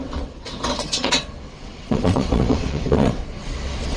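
Metal clatter and knocks of a chainsaw guide bar and chain being pulled off the saw and laid down on the workbench, the loudest knock about three seconds in.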